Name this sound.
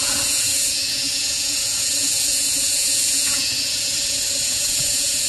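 insects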